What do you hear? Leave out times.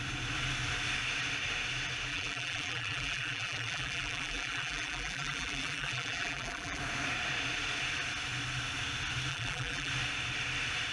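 Steady wind rush over the microphone with the drone of a BMW touring motorcycle's engine underneath, cruising at a constant highway speed.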